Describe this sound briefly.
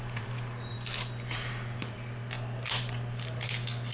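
Trading-card packaging being torn and peeled open by hand.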